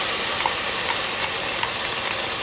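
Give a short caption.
Tomato sauce sizzling as it is poured onto hot oil and toasted rice in a pot: a steady hiss with a few small pops.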